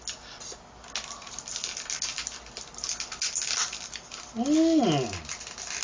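Food packaging being handled: crinkling with many small clicks as a small lidded cup is opened and fiddled with. Near the end, two short voice sounds, each rising then falling in pitch.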